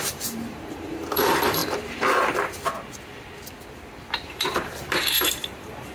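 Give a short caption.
Gloved hands handling an ignition coil pack seated on the engine's valve cover.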